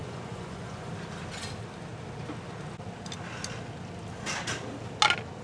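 Metal plate-lifting tongs clicking and clinking against a bowl and the steamer as a bowl is lifted from a bamboo steamer. A few light knocks come first, then a sharp clank about four and a half seconds in, over a steady low rumble.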